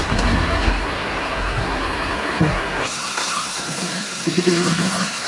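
Eufy robot vacuum running, its suction motor and brushes giving a steady whirring hiss as it drives itself back toward its charging dock. The sound shifts a little about two and a half seconds in.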